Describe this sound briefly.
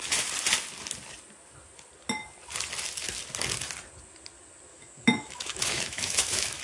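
Ice cubes dropped one at a time into a glass bowl.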